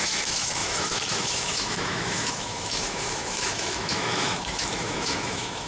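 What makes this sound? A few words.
canvas handling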